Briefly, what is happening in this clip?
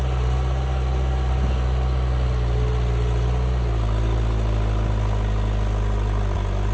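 Diesel engine of a Komatsu mini bulldozer running steadily as it works. Its note shifts up and down several times.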